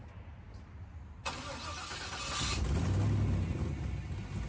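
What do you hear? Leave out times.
1959 Cadillac Miller-Meteor ambulance's V8 engine starting.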